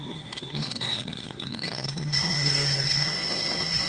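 Holden Commodore rally car driving at low road speed, its engine a low drone under a steady high-pitched whine that glides up in pitch about two seconds in and then holds.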